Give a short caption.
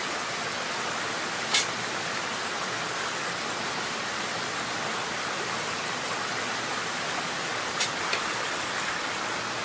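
Mountain stream rushing steadily over rocks, with four sharp clicks spread through it, the last two close together.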